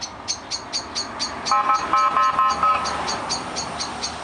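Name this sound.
cat eating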